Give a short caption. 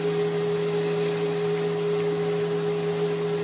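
Steady low electrical hum over faint hiss.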